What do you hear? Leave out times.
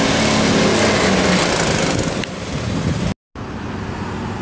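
City transit buses' diesel engines pulling away and accelerating, heard in three separate takes.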